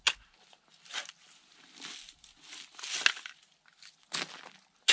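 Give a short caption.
Shovel digging into hard, rocky clay soil: a series of crunching, scraping strokes, several of them sharp strikes, as clods are pried loose.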